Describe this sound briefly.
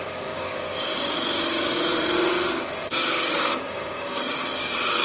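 Wood lathe running with a steady hum.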